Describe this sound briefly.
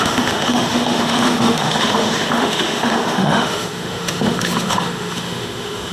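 Thick, foamy homemade liquid soap poured from a plastic mug back into a plastic bucket of the same mixture, over a steady low hum.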